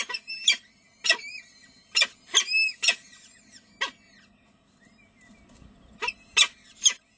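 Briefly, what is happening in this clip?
Peregrine falcon chicks giving short, high, thin begging chirps in quick clusters while being fed. Many sharp clicks and taps run through it, and a faint steady hum lies underneath.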